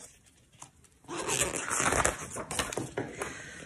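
Paper rustling as a picture-book page is handled and turned, a noisy rustle lasting about two and a half seconds that starts just over a second in.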